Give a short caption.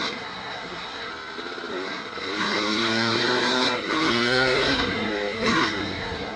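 Yamaha dirt bike engine being ridden hard, revving up and down in repeated bursts of throttle, its pitch rising and falling.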